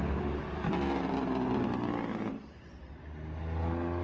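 Big-rig semi-truck diesel engines running as the trucks pass one after another. The sound dips a little past halfway and builds again as the next truck comes up.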